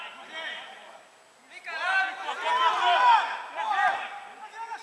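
Men's voices talking and calling out, too indistinct for words to be made out, busiest and loudest from about one and a half to three and a half seconds in.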